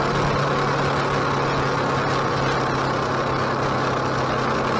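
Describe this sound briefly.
KTM 1050 V-twin motorcycle engine running at steady revs on the move, over a constant rush of wind.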